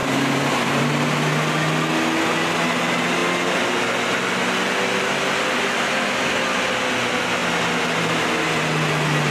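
A Subaru Legacy's engine running on a chassis dynamometer, mixed with a loud, steady rush from the rollers and a large cooling fan. The engine note holds fairly steady, wavering a little in pitch.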